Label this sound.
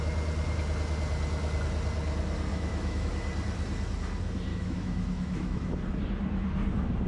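car engine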